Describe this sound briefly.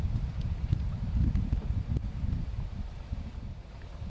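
Wind buffeting the microphone in uneven gusts.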